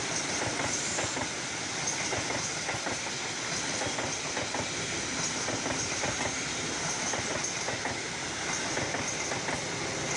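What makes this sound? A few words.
passenger train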